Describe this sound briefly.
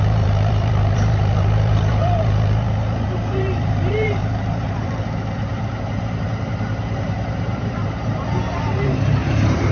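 The engines of a Komatsu PC78UU mini excavator and an Isuzu dump truck running together in a steady low hum while the excavator digs and loads dirt.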